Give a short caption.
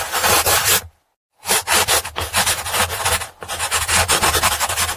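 A dark pencil scratching across sketchbook paper in rapid back-and-forth shading strokes.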